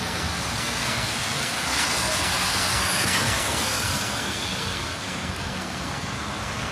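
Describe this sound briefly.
Traffic on a rain-wet city street: a steady low engine rumble under a constant hiss.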